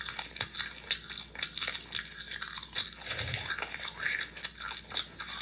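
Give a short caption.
Popcorn crunching: a close, dense run of small irregular crackles and crunches.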